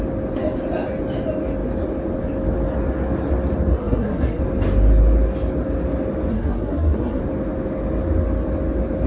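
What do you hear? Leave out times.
Steady room hum carrying a constant mid-pitched tone.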